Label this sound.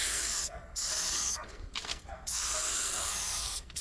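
spray can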